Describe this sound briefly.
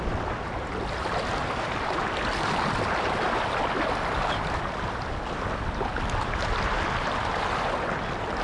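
Seawater washing and lapping at the shore, with wind blowing on the microphone.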